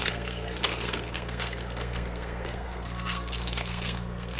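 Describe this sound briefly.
Foil trading-card pack wrappers crinkling and tearing as packs are handled and ripped open.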